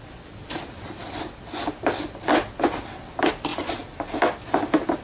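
Plastic fuel cap being twisted off a lawn mower's gas tank: a run of about a dozen short, irregular plastic scrapes and clicks, starting under a second in.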